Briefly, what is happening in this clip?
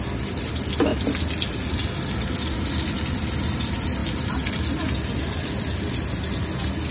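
Beef hamburger patties sizzling steadily in hot oil in a frying pan.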